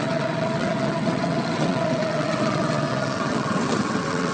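Go-kart engine running at a steady speed while the kart is driven around the track, a steady hum that holds about the same pitch.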